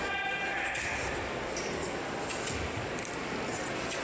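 Background murmur of voices in a large sports hall. A short, steady-pitched shout comes about a quarter second in, followed by a brief burst of noise, with a few faint knocks later.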